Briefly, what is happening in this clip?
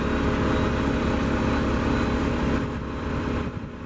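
Mack MP7 diesel engine idling steadily, heard from inside the truck's cab.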